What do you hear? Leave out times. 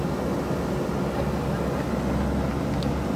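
JCB backhoe loader's diesel engine running steadily under digging load as the backhoe arm works. A few sharp knocks of the bucket and rocks are scattered through it.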